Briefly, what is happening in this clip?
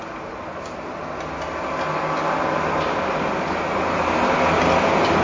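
Light metallic clicks of hand tools and return-spring hardware being fitted on a rear drum brake.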